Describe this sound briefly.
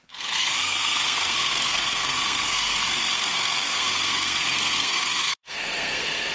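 Cordless DeWalt 20-volt drill boring into a concrete floor with a masonry bit.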